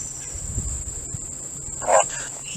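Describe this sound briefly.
Insects trilling in one steady high-pitched tone.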